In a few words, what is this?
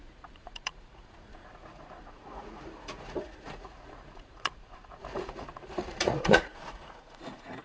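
knocks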